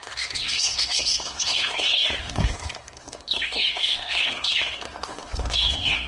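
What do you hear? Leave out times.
A flock of budgerigars chattering and chirping nonstop, many birds calling over one another in quick, high warbles and squawks.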